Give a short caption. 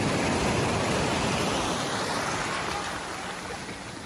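Small sea waves breaking and washing up over a pebble beach.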